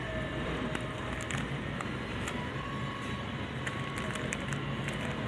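Steady supermarket background din: a low hum and hiss with a few faint clicks.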